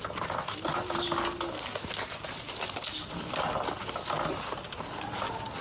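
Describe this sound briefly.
Hands scrubbing a wet puppy's soap-lathered fur in a basin of water: irregular squelching and pattering with small splashes.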